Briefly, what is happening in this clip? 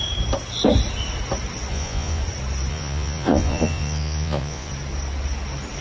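A steady, high-pitched insect trill runs throughout, with short bird chirps scattered through it and a few soft knocks.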